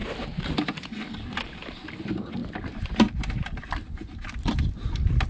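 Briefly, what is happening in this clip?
Inflatable boat under way.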